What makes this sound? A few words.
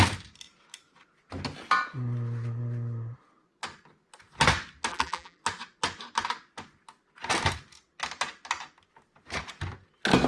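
dismantling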